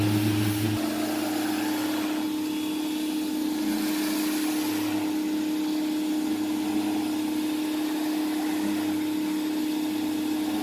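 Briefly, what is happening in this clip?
Pressure washer running with a steady hum and the hiss of its wand spraying water.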